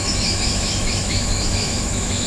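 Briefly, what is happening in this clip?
Insects chirring outdoors in repeated bouts of rapid, high-pitched pulses over a steady low background rumble.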